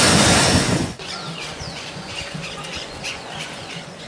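Loud noise from a steam locomotive close by, cut off abruptly about a second in. Then birds chirping quietly, with many short falling chirps.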